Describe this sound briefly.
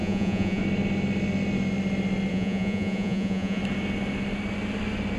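Snow Joe corded electric snow thrower running steadily while throwing snow, its motor giving a high whine over a low hum. It fades gradually as the machine moves farther away.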